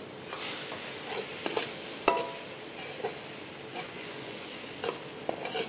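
Steel ladle stirring and scraping masala and boiled eggs around a black iron kadai over a steady frying sizzle, with scattered clinks of metal on metal, one ringing briefly about two seconds in.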